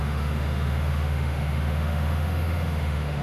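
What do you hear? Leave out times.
Engine of an old Toyota Land Cruiser 40-series 4x4 running steadily under load as it crawls through deep mud. A thin whine wavers above the low drone.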